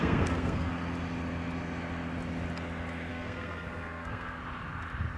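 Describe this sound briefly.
Motorcycle engine idling steadily at one even pitch.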